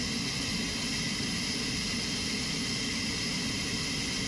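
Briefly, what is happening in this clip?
AH-64A+ Apache attack helicopter's twin T700 turboshaft engines and main rotor running steadily on the ground: a steady high turbine whine over a heavy low rumble.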